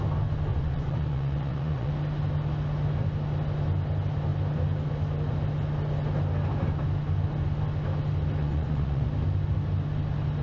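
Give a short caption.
Regional train heard from inside the carriage: a steady low hum over a continuous uneven rumble.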